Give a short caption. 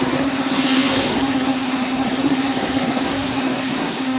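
Steady electrical-mechanical hum of powered wire EDM equipment, one low pitch with several overtones over a noisy background.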